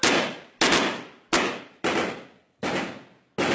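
Six gunshots fired one at a time, about half to three-quarters of a second apart, each sharp crack trailing off in a short echo.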